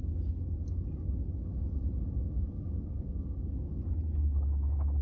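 Steady low rumble of wind buffeting the microphone, growing stronger about four seconds in.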